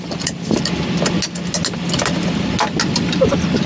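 Plastic top of a 12 V Power Wheels gray top sealed lead-acid battery cracking and snapping as it is broken off by hand: an irregular run of sharp cracks and clicks.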